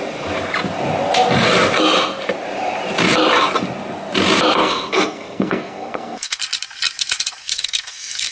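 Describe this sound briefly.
Kitchen handling noises: scattered knocks, clinks and rubbing as cookware and packages are moved about.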